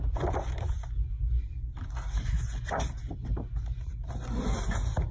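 Pages of a graphic novel being turned by hand: several short paper swishes and rustles over a steady low hum.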